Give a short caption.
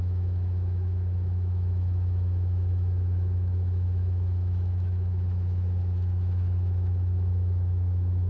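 Bombardier DHC-8-Q400 turboprop in cruise, heard inside the cabin from a forward window seat: a loud, steady low drone from the propellers with a fainter overtone an octave above, over an even rush of airflow.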